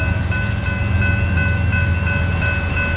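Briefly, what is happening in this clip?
Railroad crossing bell ringing in a quick, even pulse over the steady low rumble of a departing freight train.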